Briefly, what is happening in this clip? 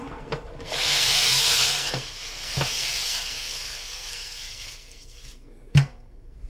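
Water being poured out of a large aluminium stockpot into a plastic tub in a stainless-steel sink, decanting the quench water off gold flakes.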